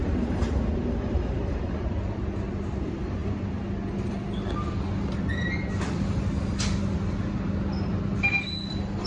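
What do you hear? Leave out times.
Interior sound of a Scania K230UB single-deck city bus under way.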